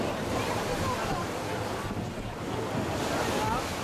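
Wind buffeting the microphone and water rushing along the hull of a ship under way at sea, over the steady low hum of the ship's engine.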